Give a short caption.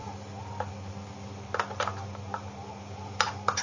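A spoon clinking and tapping against the pan and bowl as ground mint–coriander paste is spooned into the frying peas, a string of light clicks in irregular clusters over a steady low hum.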